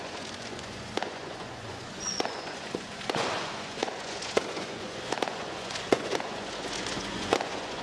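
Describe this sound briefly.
Fireworks and firecrackers going off.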